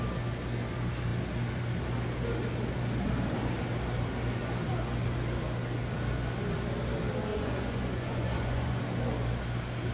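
Steady low machine hum with faint, indistinct voices in the background.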